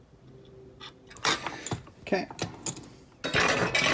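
Small metal parts and tools clinking and tapping on a workbench: one sharp clink about one and a half seconds in, then several lighter ones, and a burst of rustling handling noise near the end.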